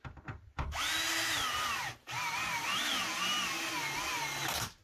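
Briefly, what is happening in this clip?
Makita cordless drill driving screws into a wooden board, fastening a metal eye plate. It runs in two spurts.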